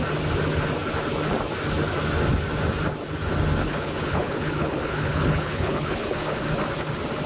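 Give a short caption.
Motorboat under way at speed: a steady low engine hum under heavy wind buffeting on the microphone and rushing water from the hull and wake.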